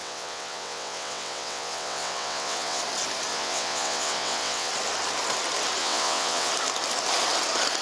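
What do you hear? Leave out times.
Large-scale garden railway trains running past on outdoor track: a steady rushing noise that swells as a train comes close.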